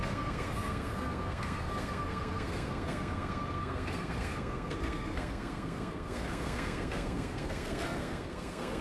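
Freight train wagons rolling past close by: a steady rumble with irregular clatter of wheels over the rail joints. A thin high ringing tone runs along with it and fades out about six seconds in.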